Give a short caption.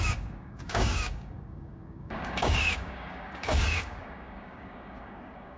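Cordless power tool fastening vertical roof battens.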